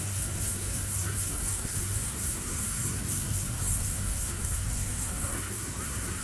Châtillon-sur-Seine, France - Storm
During this evening, it's an hot and threatening athmosphere. A violent storm is brewing on the horizon. There's a lot of locusts and mosquitoes. During this night, we had 7 dangerous storms, whose 2 were enormous, and 2 storms again in the morning. Exhausting !